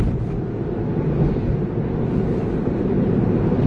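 Steady road and tyre noise heard inside the cabin of a Tesla electric car cruising along a street, a low even rumble with no engine note.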